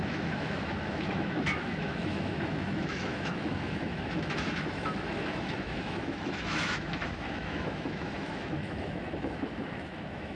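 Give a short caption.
JNR C62 steam locomotive under way.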